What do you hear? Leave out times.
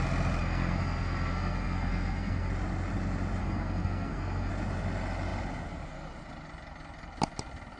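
Mahindra Arjun 555 DI tractor's four-cylinder diesel engine running steadily under load while working a flooded field.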